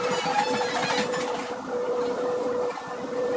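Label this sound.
electric motor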